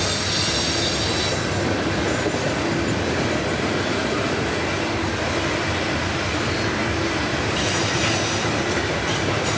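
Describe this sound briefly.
Loaded coal train's hopper cars rolling past: a steady rumble and clatter of wheels on rail.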